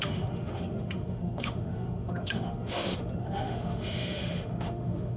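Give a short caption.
A person chewing and eating instant cup noodles, with small clicks of a plastic fork in the cup, over a steady low hum.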